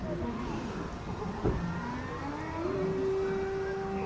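Ride soundtrack from loudspeakers: long held tones, one gliding upward into a sustained note in the second half, over a steady low rumble, with a single sharp knock a little before the middle.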